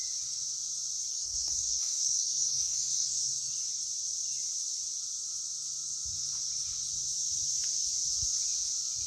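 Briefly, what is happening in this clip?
Steady high-pitched drone of summer insects, with a few soft low thumps, likely footsteps, now and then.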